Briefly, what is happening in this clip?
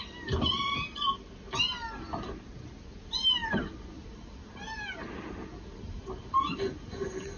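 Kittens mewing over and over.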